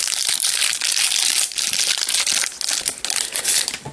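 Foil trading-card pack wrapper crinkling as it is torn open and handled: a dense run of crackles that stops just before the end.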